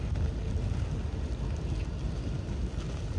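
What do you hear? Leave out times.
Wind buffeting the microphone.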